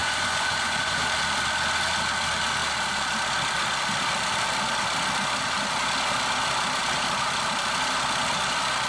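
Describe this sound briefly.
Yamaha/Mariner 40 HP two-stroke outboard.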